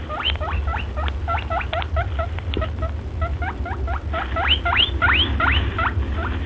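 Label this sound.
wooden spoon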